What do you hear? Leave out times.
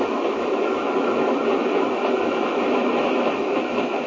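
British Rail Class 50 diesel locomotive hauling a passenger train past.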